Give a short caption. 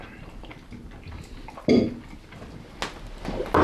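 Scattered clinks and knocks of cooking utensils against pots and dishes.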